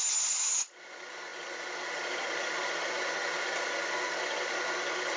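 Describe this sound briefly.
Milling machine running with a steady whir.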